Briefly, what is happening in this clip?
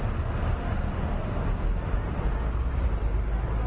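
Street traffic: trucks and cars running past, making a steady low rumble.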